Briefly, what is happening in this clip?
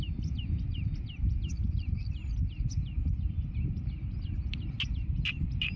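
Wind rumbling steadily on the microphone.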